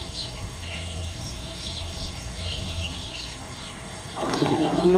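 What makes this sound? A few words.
electric motor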